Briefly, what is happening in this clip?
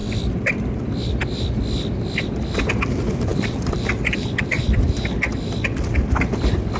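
Scattered short, sharp chips and ticks from a flock of boat-tailed grackles crowding around food, irregularly spaced, with a few louder ones standing out.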